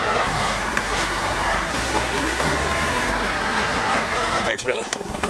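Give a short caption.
Military Humvee's diesel V8 running as the vehicle is driven, heard from on board, with loud steady road noise.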